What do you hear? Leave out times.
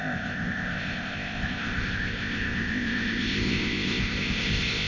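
2003 Ski-Doo MXZ 600 snowmobile's Rotax two-stroke twin running under way.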